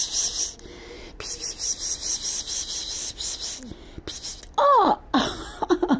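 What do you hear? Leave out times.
Hissy rustling of fur and fabric as kittens are stroked.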